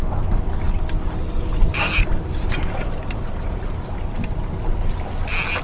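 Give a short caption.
Sea water sloshing and splashing around a camera held just under the surface, with a low steady rumble and three short splashes.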